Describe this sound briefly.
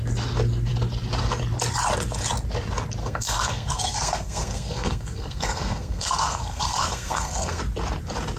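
A person chewing a mouthful of soft, powdery ice: a steady run of small, irregular crunches.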